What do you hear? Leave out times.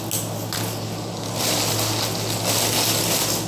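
Bunches of fresh mint handled and sorted by hand: leaves and stems rustling.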